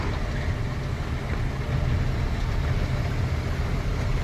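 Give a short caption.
Diesel engines of heavy construction machinery running steadily with a low drone.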